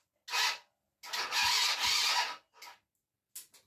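ATV's electric starter cranking the engine in two raspy bursts, a short one and then a longer one, without the engine catching: the owner blames a weak battery.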